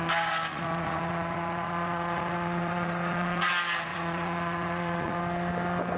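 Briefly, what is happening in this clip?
Tractor-PTO-driven crusher chopping coconut palm fronds: the tractor engine and cutter rotor make a steady, loud drone.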